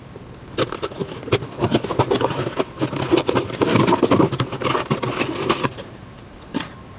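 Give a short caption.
Cardboard box being opened by hand: flaps and a cardboard insert lifted.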